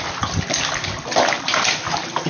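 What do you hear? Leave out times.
Hands squishing and turning raw chicken pieces in a wet flour coating in a stainless steel bowl: irregular wet squelches and slaps.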